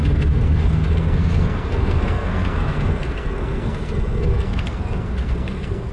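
Wind rumble on the microphone and tyre noise of a bicycle rolling along tarmac, steady and unbroken, with scattered faint light clicks.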